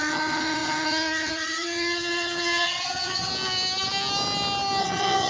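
Dremel rotary tool running at high speed with its bit working the cut edge of a hole in a plastic kayak deck: a steady motor whine whose pitch slowly rises.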